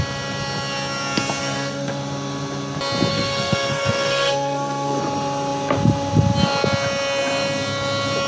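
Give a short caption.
A few knocks of wood being handled.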